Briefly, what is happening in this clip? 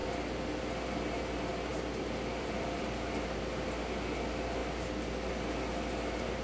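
Canon Océ Colorado 1650 UVgel wide-format printer running mid-print: a steady mechanical hum with a constant tone over it.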